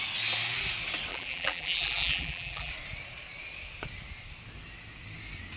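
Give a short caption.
Yanmar single-cylinder diesel engine being started by hand, with mechanical clatter and cranking noise.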